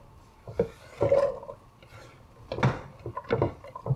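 Diced onion being scraped off a wooden cutting board into a pot: scattered scrapes and light knocks of wood and pot, with one sharper knock about three seconds in.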